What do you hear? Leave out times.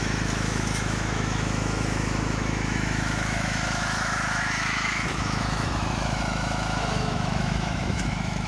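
Riding lawn tractor's small engine running steadily, with no change in speed.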